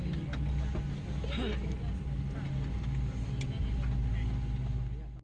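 Boeing 737-700 cabin sound while parked at the gate: a steady low hum with a faint steady whine above it and indistinct passenger voices. It cuts off abruptly near the end.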